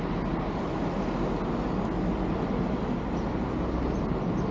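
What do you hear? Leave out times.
Steady vehicle noise.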